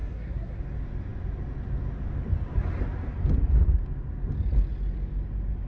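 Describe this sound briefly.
A moving car's engine and road noise heard from inside the cabin: a steady low drone.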